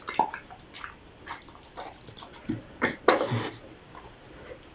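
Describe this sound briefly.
A Bernese mountain dog puppy nosing and chewing at a plastic treat puzzle toy: irregular clicks and knocks from the plastic pieces, mixed with chewing.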